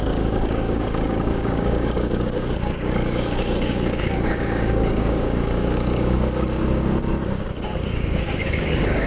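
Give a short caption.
Racing kart's engine running hard on the track, heard from the driver's seat.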